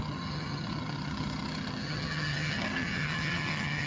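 Small two-stroke Yamaha V80 step-through motorcycles running as they ride up a muddy trail. The nearest engine gets louder and holds a steady note from about three seconds in as it comes up alongside.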